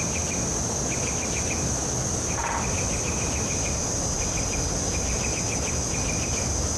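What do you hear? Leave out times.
Autumn insects: a steady high-pitched drone with crickets chirping over it in rapid pulsed runs.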